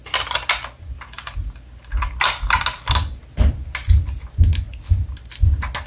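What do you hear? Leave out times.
Plastic toy bricks clicking and rattling as a brick-built model plane is handled, with many short, sharp clicks and low bumps from the pieces being knocked.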